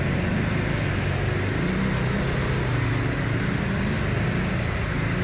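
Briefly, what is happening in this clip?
Quad bike engine running as it is ridden off-road, its pitch rising and falling with the throttle over a steady rush of noise.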